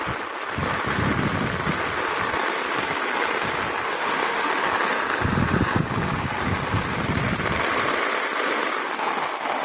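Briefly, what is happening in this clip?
Heavy monsoon rain pouring down, a steady dense hiss of raindrops splashing on a concrete terrace and a flooded street. Low rumbles come and go several times.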